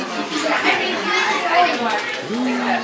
neoscenes: old friends, barbeque, Boulder
CO, USA, 25 April 2008